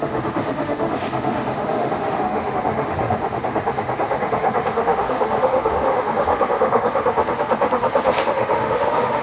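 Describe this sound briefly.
Steam locomotive working up the line towards the station, its exhaust and running noise growing gradually louder as it approaches.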